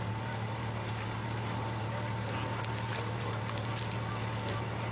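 Steady low hum of an idling engine, with a thin steady whine above it and a few faint clicks.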